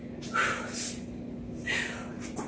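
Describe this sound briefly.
A woman breathing hard from exertion.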